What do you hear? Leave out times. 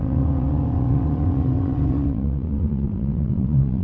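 Ford Mustang GT 5.0 V8 heard from inside the cabin, running hard under acceleration with its pitch climbing steadily.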